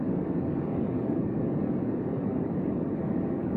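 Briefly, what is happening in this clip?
Steady road and engine noise heard from inside a moving car at highway speed, an even low rumble without change.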